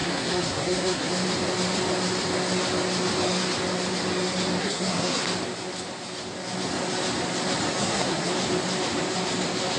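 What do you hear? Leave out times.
HRB flexo printer slotter die cutter for corrugated carton boxes running.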